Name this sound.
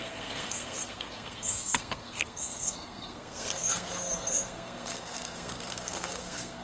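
hiss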